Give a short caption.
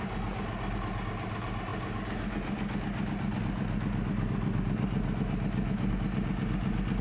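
2013 Yamaha YZF-R1's crossplane inline-four idling steadily through aftermarket Two Brothers Black Series twin exhausts.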